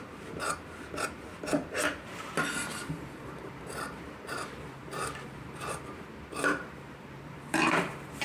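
Fabric scissors cutting through folded lining cloth: a string of irregular snips with the rasp of the blades and cloth, a few snips louder than the rest.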